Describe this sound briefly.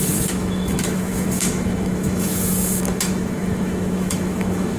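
Thin nylon micro cord rustling and rubbing as it is pulled through a woven paracord braid, in soft hissy strokes that come and go, with two sharp clicks.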